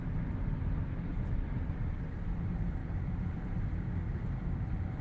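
Steady road noise inside a moving car's cabin: an even low rumble of tyres and engine.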